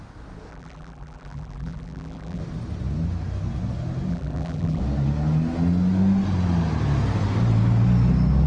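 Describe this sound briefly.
Steady road traffic.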